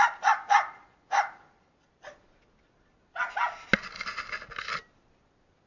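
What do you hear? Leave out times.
A small white pet dog barking.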